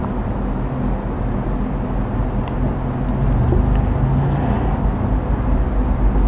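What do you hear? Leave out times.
Marker pen writing on a whiteboard.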